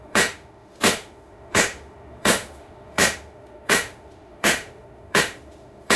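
Blacksmith's hand hammer striking a red-hot bar of high-carbon steel on an anvil, about ten steady blows spaced roughly 0.7 seconds apart, each with a short ring. The bar is being hammered square from the big end.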